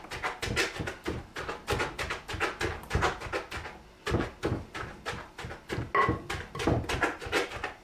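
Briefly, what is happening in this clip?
Wooden tamper pounding shredded cabbage down in a stoneware crock.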